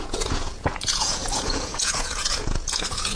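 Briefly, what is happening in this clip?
Close-miked biting and chewing of thin crushed ice: dense, irregular crunching and cracking as the teeth break through the brittle shards, with some scraping of ice.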